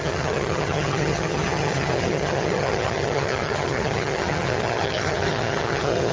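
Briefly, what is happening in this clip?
Steady wind noise on the microphone over background crowd chatter.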